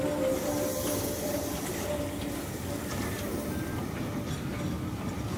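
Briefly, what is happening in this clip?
Swiss SBB C 5/6 steam locomotive No. 2978 and its tender rolling past close by, a steady rumble of wheels and running gear with steam hiss.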